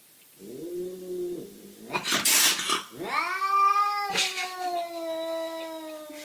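Cat caterwauling in a standoff with another cat: a short low yowl, a sharp hiss, then a long drawn-out yowl that slowly falls in pitch.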